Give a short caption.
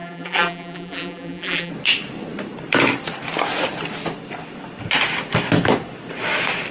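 Stationery handled on a wooden desk.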